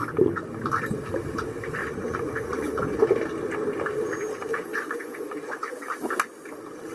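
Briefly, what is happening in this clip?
Underwater pool sound picked up through a camera housing: a steady crackle of scuba divers' bubbles.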